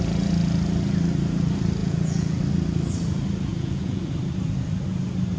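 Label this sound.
vehicle engine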